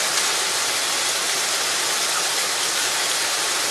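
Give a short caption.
Steady rushing hiss of running water, with a few faint clicks now and then.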